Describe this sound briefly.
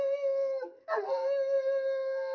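Great Pyrenees dog howling on request, his 'singing': a long run of about eighteen howls with a wavering pitch.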